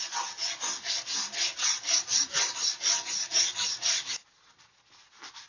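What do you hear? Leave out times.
Hand file rasping over the rusty steel arm of an old balance scale, taking off sharp edges.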